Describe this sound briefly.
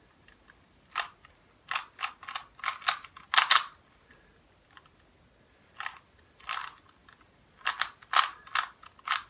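Plastic 3x3 Rubik's cube being turned quickly by hand: runs of rapid clicking and clacking as the layers snap round, broken by short pauses between runs of turns.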